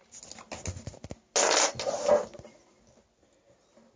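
Handling noise from a small framed whiteboard and a marker being picked up and set in place: a few light clicks and knocks, then a short rustling scrape a little past halfway.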